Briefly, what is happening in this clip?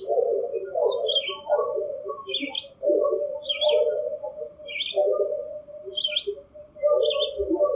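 Woodland birds calling.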